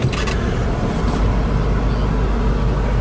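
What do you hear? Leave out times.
A 2008 Buick Lucerne's 4.6-litre Northstar V8 idling steadily, heard from inside the cabin.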